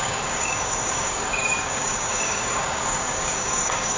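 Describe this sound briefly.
Forest ambience: a steady high chirring of insects.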